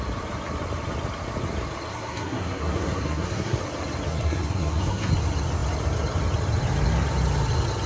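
The 1978 Cadillac Coupe DeVille's 425 V8 idling with a steady low rumble.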